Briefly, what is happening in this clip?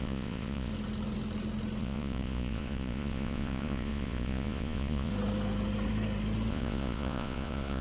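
Heavy earthmoving machine's diesel engine running continuously.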